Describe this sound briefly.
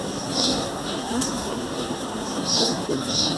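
Small birds chirping in short, scattered high calls, with a dove cooing faintly and low between them.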